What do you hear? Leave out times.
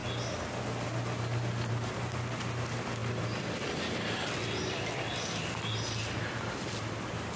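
Backyard ambience: small birds give short chirping calls several times over a steady low hum, with a fast, even, high-pitched ticking throughout.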